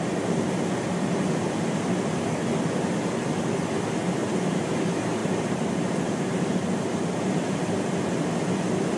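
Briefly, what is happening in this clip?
Steady, unchanging rushing noise of airflow and the KC-10 Extender's turbofan engines, heard from inside the tanker's rear boom operator station in flight.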